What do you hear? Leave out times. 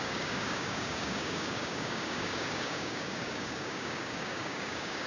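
Large ocean waves crashing against the shore: a continuous rush of surf that slowly swells and eases.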